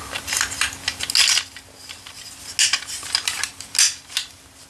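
Hard plastic parts of a transforming robot action figure clicking and clattering as they are twisted and pried apart by hand, in irregular sharp clicks, several close together about one and a half seconds in and again around three to four seconds in.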